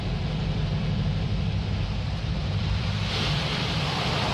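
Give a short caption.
Heard from inside the cab: a vehicle's engine running steadily while heavy rain beats on the windscreen and water sprays up from the wheels driving through flood water.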